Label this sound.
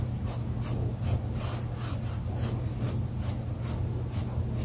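paintbrush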